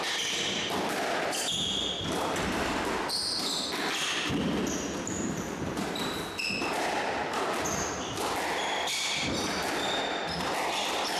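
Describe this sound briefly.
Squash rally: the ball is struck by rackets and smacks off the walls and floor in quick, irregular hits, with short, high-pitched squeaks of court shoes on the wooden floor between them.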